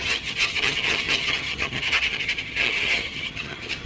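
Paintbrush stroking wet paint across paper: faint, repeated soft scratching of the bristles.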